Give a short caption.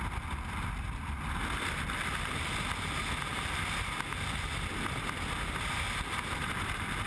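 Loud, steady rush of freefall wind buffeting the microphone of a skydiver's body-worn camera.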